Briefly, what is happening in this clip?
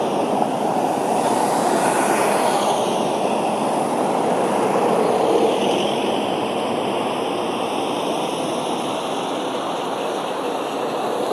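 Steady rumble of street traffic.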